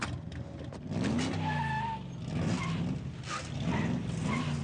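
Sports car engine revving hard as the car accelerates away, its pitch climbing and dropping with each gear change, with a brief tyre squeal about two seconds in.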